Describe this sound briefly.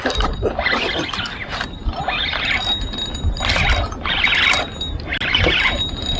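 Fishing reel being wound in repeated short bursts against a hooked fish on a bent rod.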